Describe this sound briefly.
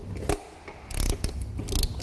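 Hand ratchet clicking in short irregular runs, with metal clinks of the socket and bolts, as E10 E-Torx bolts holding the starter motor are undone.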